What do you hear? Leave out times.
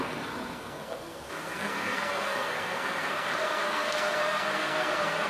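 Indistinct voices echoing in a large hall.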